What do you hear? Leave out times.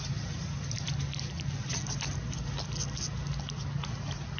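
Steady low hum with scattered short clicks and crackles.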